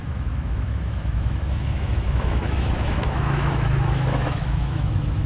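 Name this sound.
motor vehicle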